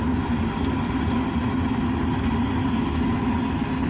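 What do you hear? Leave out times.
A propane gas forge's burner running steadily.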